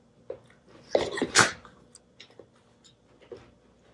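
Two Shiba Inu dogs at play: a short breathy burst from one of them, in two quick parts, a little over a second in, followed by light scattered clicks of paws and mouths.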